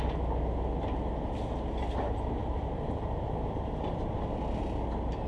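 Fishing charter boat's engine running, a steady low rumble, with a few light clicks from handling the rod.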